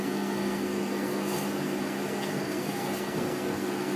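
Steady low hum of a Toyota industrial sewing machine's electric motor running idle while nothing is being stitched, with faint rustling of fabric being handled.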